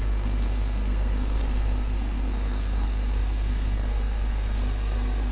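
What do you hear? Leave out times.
Steady low electrical mains hum in the recording.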